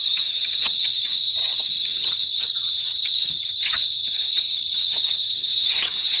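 A steady, high-pitched chirring of forest insects, pulsing rapidly without a break. Light crackles and rustles of dry leaf litter come through now and then as a wild mushroom is dug out of the forest floor by hand.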